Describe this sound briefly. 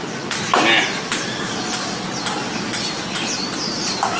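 Table tennis rally: a ping-pong ball clicking off paddles and the table in irregular hits.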